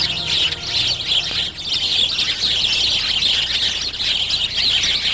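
Many small birds chirping and twittering together in a continuous, busy chorus of short high-pitched notes.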